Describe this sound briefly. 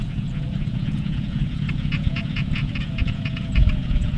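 Frog chorus.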